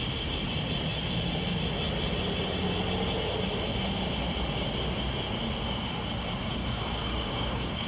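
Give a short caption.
A steady, high-pitched chorus of cicadas shrilling in summer heat.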